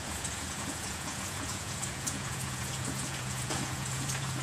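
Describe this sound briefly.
Steady rain falling, an even hiss with many scattered drips ticking.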